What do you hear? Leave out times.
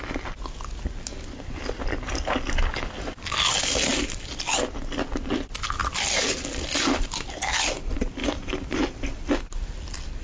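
Close-miked eating: crunching bites into fried breaded balls and slurping and chewing spaghetti, with a dense, irregular run of crunches and slurps, loudest in a few longer stretches.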